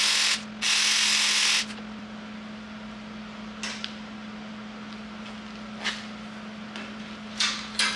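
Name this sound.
MIG welder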